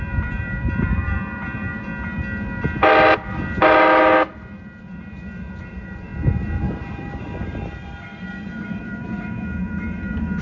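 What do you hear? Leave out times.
Light-rail train horn: one blast.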